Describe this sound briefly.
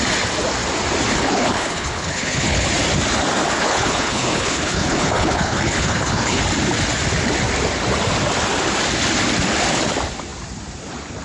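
Small waves washing up a sandy beach and drawing back.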